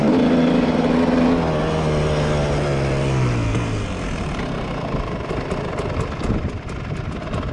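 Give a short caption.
2003 Kawasaki KX250's single-cylinder two-stroke engine running under riding, its pitch wavering.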